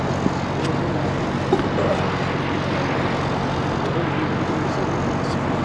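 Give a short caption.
Outdoor ambience of steady distant town traffic.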